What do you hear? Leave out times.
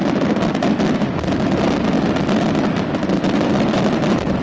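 Professional aerial fireworks display in a dense barrage. Shells and cakes fire and burst so fast that the reports run together into a continuous rumbling roar with crackle.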